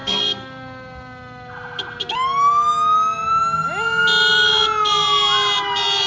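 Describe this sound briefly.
Several fire engine and police vehicle sirens wail and yelp together, overlaid with repeated short horn blasts.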